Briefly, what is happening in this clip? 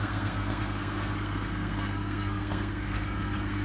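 Engines of the tandem asphalt road rollers running with a steady low drone.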